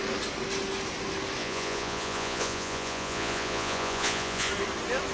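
Steady machinery hum of an industrial dismantling hall, with one constant tone, and a few scattered clicks and knocks from work at the benches.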